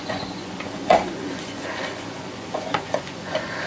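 SDS bit and chuck of a DeWalt cordless SDS drill clicking as the bit's shank is pushed and twisted into the chuck with the sleeve pulled back: one sharp click about a second in, then a few faint ticks.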